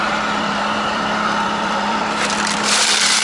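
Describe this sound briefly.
Steady hum inside a car.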